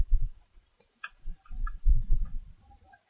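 A few faint computer mouse clicks, with soft low bumps in between. A man's voice starts near the end.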